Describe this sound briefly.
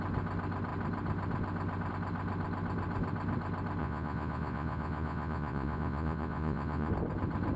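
1959 GMC truck's two-stroke Detroit Diesel engine idling steadily, heard from directly beneath the truck.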